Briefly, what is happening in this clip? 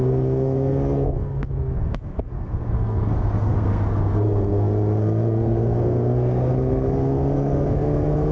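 Exhaust of a Mini Countryman John Cooper Works' turbocharged four-cylinder engine while the car drives, heard at the tailpipe. The engine note climbs in pitch through a few long pulls, breaking off at the gear changes, with short sharp crackles when the throttle lifts.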